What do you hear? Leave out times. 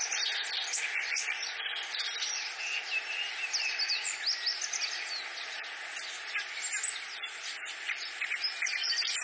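Oriental reed warblers singing.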